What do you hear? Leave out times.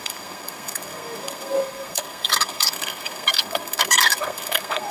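Irregular sharp clicks and small rattling knocks of hard parts being handled and adjusted by hand, over a faint steady high whine.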